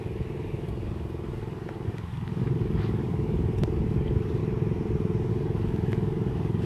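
An engine running steadily: a droning hum with low rumble that gets a little louder about two and a half seconds in.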